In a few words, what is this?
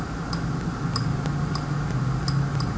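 computer mouse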